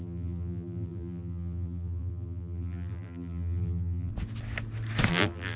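A steady, low motor hum. Near the end come a few louder rustles and knocks of handling.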